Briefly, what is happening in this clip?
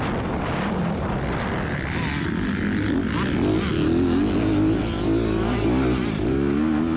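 Motocross bike engine at full race pace, loud, its pitch repeatedly climbing and dropping back as the throttle is opened and closed around the track.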